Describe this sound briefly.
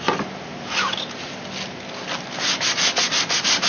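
Hand sanding of a small wooden board.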